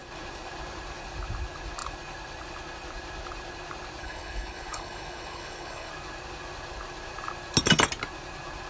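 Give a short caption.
Scattered sharp clicks and clinks of pliers and a screwdriver prying at the plastic housing of a Mikuni lawn mower fuel pump.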